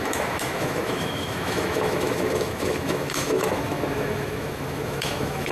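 Small sharp clicks and faint scraping as a screwdriver works the screw terminal of a pushbutton contact block, tightening a wire into it; about half a dozen separate ticks spread through.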